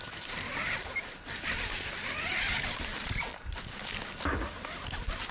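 A tree climber moving against a pine trunk: gloves and gear scraping and rustling on the bark, with scattered sharp knocks and clicks and some low rumbling bumps.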